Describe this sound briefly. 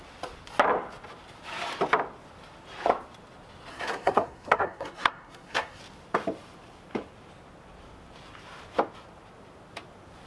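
Wooden planks knocking and scraping against one another as they are laid side by side on sawhorses.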